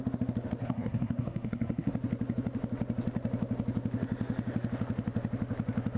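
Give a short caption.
Yamaha motorcycle engine running steadily at low revs, with even firing pulses and no revving.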